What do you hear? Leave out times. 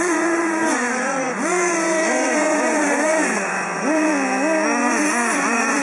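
Small two-stroke glow engine of a nitro RC car, driven with the throttle worked up and down.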